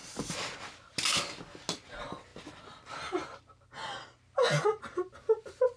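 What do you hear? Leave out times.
A woman's quiet, heavy breathing and gasps.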